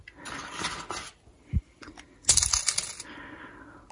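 Quail egg scissors cutting the tops off quail eggs: the blade crunches through the thin shell with a crackle of small clicks. A softer rustle comes near the start, and the loudest crackling cut about two and a half seconds in.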